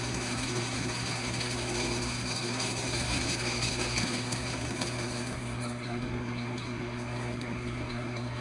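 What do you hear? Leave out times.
10-inch Logan metal lathe running with a steady motor hum while a lathe tool, fed by hand, cuts a register into the face of the spinning workpiece. A high cutting sound comes in two spells.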